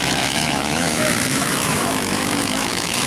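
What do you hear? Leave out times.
Several motocross dirt bikes racing around a dirt track, their engines revving up and down together in a continuous buzzing drone.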